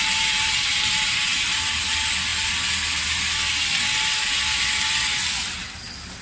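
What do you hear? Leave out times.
Battery-powered electric pepper grinder running steadily, a motor whir with a faint whine as it grinds pepper.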